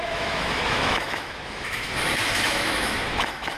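A few sharp snaps of airsoft fire in a concrete bunker: two close together about a second in and three more near the end, over a steady rushing background.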